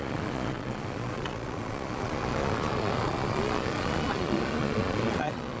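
Engine of a double-decker bus running close by, over steady city street traffic.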